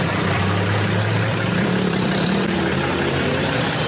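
A motor vehicle's engine running steadily, its pitch wandering slightly up and down.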